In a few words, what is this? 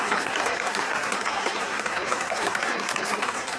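crowd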